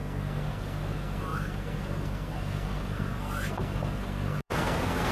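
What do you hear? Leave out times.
Fishing boat's engine running steadily, a low hum heard inside the wheelhouse.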